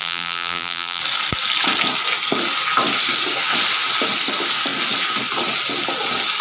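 Shallots, garlic, dried chillies and freshly added chopped tomatoes sizzling in hot oil in a metal kadai, with a spoon stirring and scraping against the pan in irregular strokes and one sharp tap nearly one and a half seconds in.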